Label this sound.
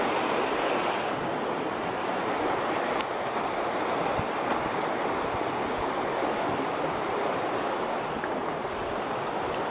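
creek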